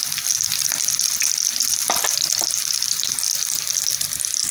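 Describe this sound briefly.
Potato-and-wheat-flour fritters (maaqouda) sizzling and crackling in hot frying oil in a pan.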